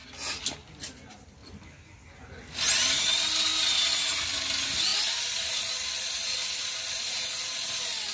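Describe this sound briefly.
Corded electric drill spinning a steel cable inside a motorcycle exhaust header pipe to scour out carbon.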